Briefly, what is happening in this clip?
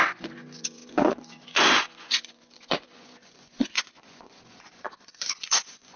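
Knife chopping garlic on a wooden cutting board.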